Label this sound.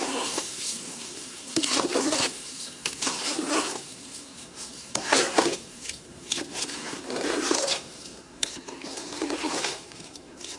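stirring pot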